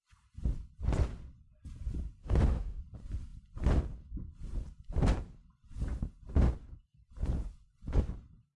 Huge wing flaps for bird, dragon, dinosaur.
The sound of huge flapping wings. Bed sheets recorded with Oktava mk012 + Zoom F3.
dinosaur, dragon, flap, flapping, flight, fly, flying, monster, wing, wings